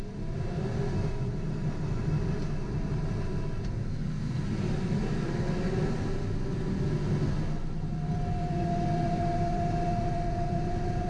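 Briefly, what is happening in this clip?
Caterpillar 973C track loader's diesel engine running under load, heard from inside the cab.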